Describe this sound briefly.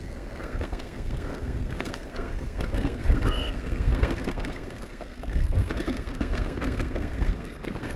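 Cube Stereo Hybrid e-mountain bike ridden fast down a rough dirt trail: tyres rolling over dirt, stones and roots, with the bike rattling and sharp knocks from impacts over a continuous low rumble.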